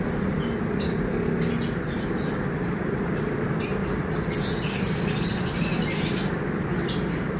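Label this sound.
birds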